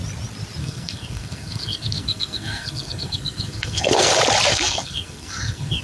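Brief splash of water about three and a half seconds in, from hands working in the shallow water at the shoreline. Before it a small bird faintly trills a quick run of repeated high notes.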